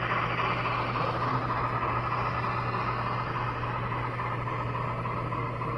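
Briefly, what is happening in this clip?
N scale model freight train running past on the layout track.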